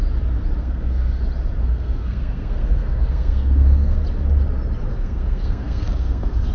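Low, steady rumble of city street ambience, a little louder about three and a half seconds in.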